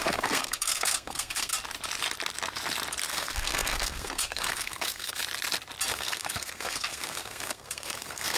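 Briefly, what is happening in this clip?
Clear plastic bag crinkling and rustling as compost is scooped and shaken out of it into a planting hole, with small gritty scrapes of soil and a hand trowel.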